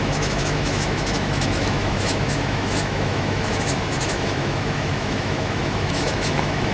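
Felt-tip marker writing on paper: faint scratchy strokes in short runs, with a pause of about two seconds before the last few strokes.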